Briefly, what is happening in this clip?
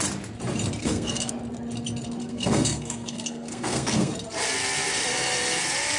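Light metallic clicks and clinks of brass spoke nipples and steel spokes being handled and fitted into a chrome wheel rim.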